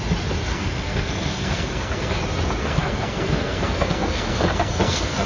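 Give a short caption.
A steam-hauled goods train rumbles past close by.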